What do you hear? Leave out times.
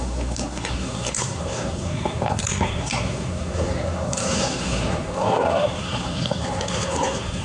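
Close-miked eating sounds of a man chewing raw green chillies and samosas: crunching bites and chewing with many short, irregular clicks.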